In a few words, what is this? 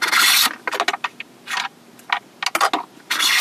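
hand plane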